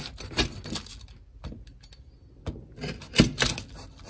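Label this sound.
pizza cutter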